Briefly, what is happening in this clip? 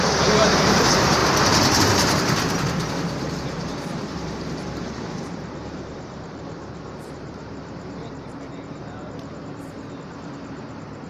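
A road vehicle passing close by.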